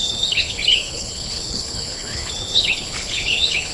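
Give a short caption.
Forest ambience: a steady, high insect drone with birds chirping over it in many short, falling chirps.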